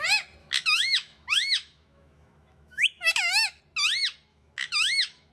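Male Indian ringneck parakeet calling: about half a dozen loud, shrill calls that waver up and down in pitch, in two runs with a short pause between about one and a half and two and a half seconds in.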